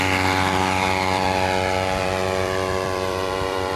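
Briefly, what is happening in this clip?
Ohlsson & Rice Compact III two-stroke gasoline engine on an RC airplane, running with its propeller.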